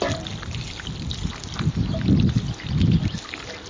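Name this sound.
frying meat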